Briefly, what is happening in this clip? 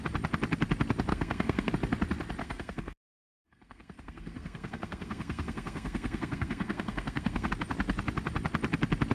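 Helicopter rotor blades beating in a rapid, even rhythm.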